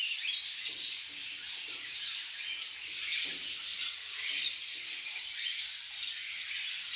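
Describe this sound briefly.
Many caged small birds, budgerigars among them, chirping all together in a dense, unbroken chatter.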